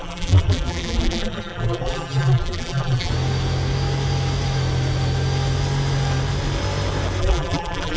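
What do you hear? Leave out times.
Side-by-side UTV engine running under load while driving over sand dunes.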